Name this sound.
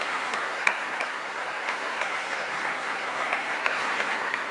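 applause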